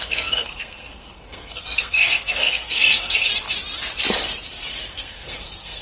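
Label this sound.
birds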